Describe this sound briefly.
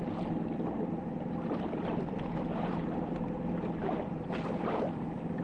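Boat motor running with a steady, even hum, with a few faint knocks over it.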